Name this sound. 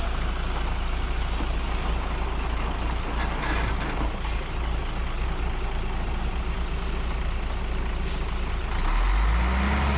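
truck engine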